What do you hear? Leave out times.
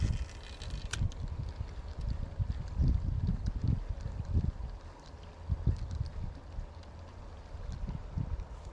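Wind buffeting the microphone in gusts over the steady rush of a small creek.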